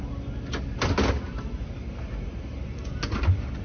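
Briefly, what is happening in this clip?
The doors of an RV's four-door refrigerator being unlatched and swung open: a few clicks and knocks.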